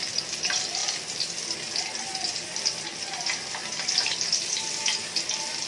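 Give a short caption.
Fish frying in hot oil in an aluminium wok: a steady crackling sizzle, with a metal spatula now and then clicking against the wok as the fish are turned.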